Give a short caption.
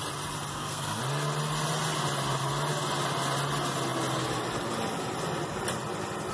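Vintage Ski-Doo Elite twin-track snowmobile with a swapped-in Ski-Doo Formula 700cc two-stroke engine running, its pitch rising and falling as the throttle is opened and eased off several times.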